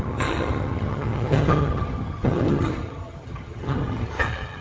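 Steel wheel-clamp arms and disc clunking against each other and the table as the clamp is handled and turned over: several separate knocks, some with a short metallic ring.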